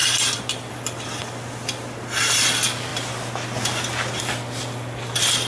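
Metal curtain hooks clinking and scraping along a curtain rod, with fabric rustling, in short bursts near the start, about halfway through and near the end.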